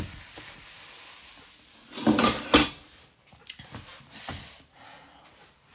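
Kitchen handling noises: a scraping rustle about two seconds in that ends in a sharp knock, then a few lighter clicks and a short rustle.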